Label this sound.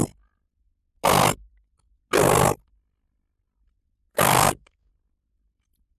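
sound effect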